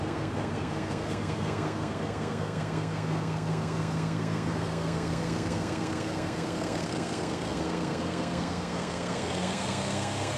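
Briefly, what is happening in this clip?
John Deere pro stock pulling tractor's turbocharged diesel engine running steadily at the line.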